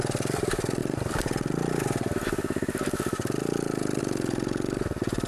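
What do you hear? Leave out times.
SSR DX 110cc pit bike's single-cylinder four-stroke engine running as it is ridden, the throttle opened and eased off several times so its loudness swells and dips.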